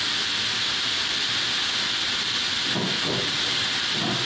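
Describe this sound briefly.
Food frying in a pan on the stove, a steady sizzle.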